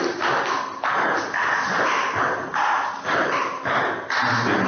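Table tennis ball clicking against bats and the table, a sharp tap roughly every half second with a little ring from the hall.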